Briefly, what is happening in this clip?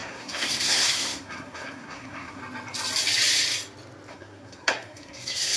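Automatic namkeen pouch packing machine running in a steady cycle.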